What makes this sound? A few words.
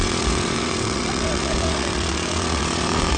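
vehicle engine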